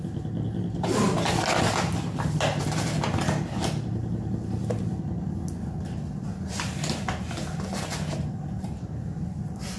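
Light knocks, rustling and scraping at a stand mixer's stainless steel bowl as flour is tipped in and a spatula works the dough, over a steady low hum.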